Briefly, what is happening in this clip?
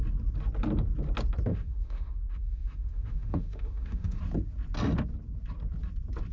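Sailboat tacking: a sheet hauled in around a cockpit winch.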